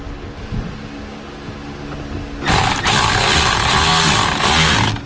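Cordless power screwdriver driving a screw into the steering column trim. It runs for about two and a half seconds starting about two and a half seconds in, then a short second burst near the end.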